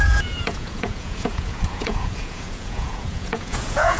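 A rooster crowing: one call tails off at the very start and another begins near the end, rising in pitch. In the quiet between come a few sharp, scattered clicks.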